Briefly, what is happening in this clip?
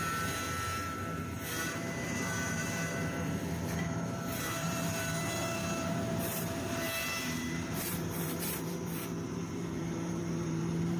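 Automatic CNC wood lathe running with a steady motor hum while its cutter turns a wooden blank into a brush handle.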